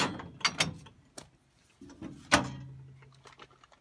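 Steel cattle head gate being worked: a run of sharp metal clanks, the loudest a little past halfway. A steady low tone sounds for about a second and a half in the second half.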